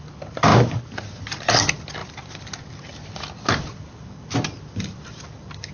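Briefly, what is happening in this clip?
A cardboard trading-card hobby box being opened by hand: faint clicks, taps and scrapes as the lid and inner box are handled.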